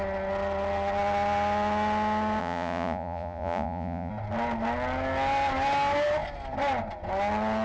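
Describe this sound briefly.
Peripheral-ported rotary engine of a rally car heard from on board, running hard at high revs. It drops and climbs in pitch at each gear change and lift, and gives a scatter of sharp cracks in the two off-throttle stretches.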